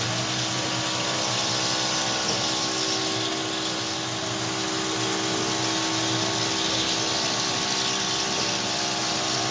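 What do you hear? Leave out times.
Homemade CNC milling machine cutting a clamped workpiece with an end mill under flood coolant. It makes a steady machine hum with several held tones over a constant hiss.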